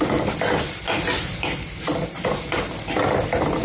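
A spatula scraping and stirring onion-tomato masala in a pot, with the masala sizzling in ghee. The strokes come unevenly, two or three a second. The spice powders are being fried until their raw smell is gone.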